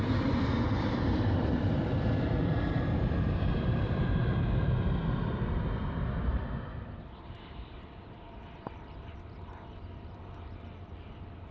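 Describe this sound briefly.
Jet airliner's engines passing close.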